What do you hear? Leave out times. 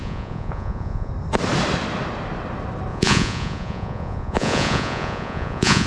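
Firehawk 'Armed and Dangerous' 13-shot 500-gram fireworks cake firing.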